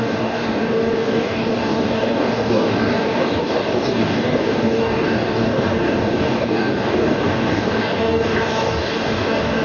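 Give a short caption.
Train of empty freight cars rolling past on steel rails: a steady, loud rumble of wheels with constant ringing tones over it, without pause.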